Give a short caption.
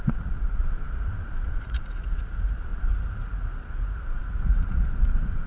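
Wind rumbling on a body-worn camera's microphone high on a building's outside wall, swelling and easing, under a steady faint high hum and a few sharp clicks.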